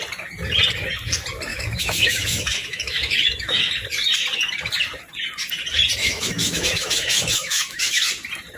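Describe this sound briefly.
A flock of budgerigars chattering continuously, a dense mass of overlapping quick chirps and warbles, with wings fluttering now and then as birds land and take off.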